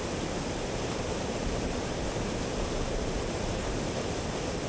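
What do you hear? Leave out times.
Waterfall rushing with a steady, even roar.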